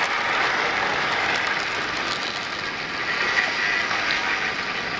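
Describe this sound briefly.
OO gauge class 43 HST model train running round the layout.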